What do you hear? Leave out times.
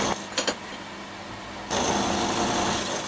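Herless combination mill's end mill cutting the head of a bolt blank in repeated light passes, with the footage sped up sixfold.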